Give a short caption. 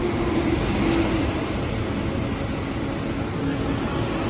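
Heavy truck engines and passing traffic on a wet highway, with a steady low engine hum and tyre hiss.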